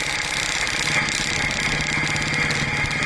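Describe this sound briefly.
Royal Enfield motorcycle engine running under way, loud and steady, its low note shifting in pitch a few times along the ride.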